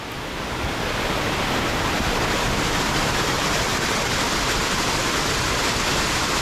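Steady rushing of running water, fading in over the first two seconds and then holding even.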